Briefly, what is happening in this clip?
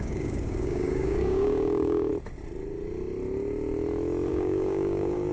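Jincheng M50 monkey bike engine pulling away from a stop, rising in pitch as it accelerates.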